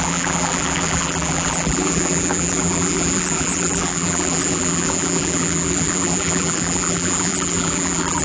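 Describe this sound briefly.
Crickets trilling in a continuous, steady high chorus over an even background rush.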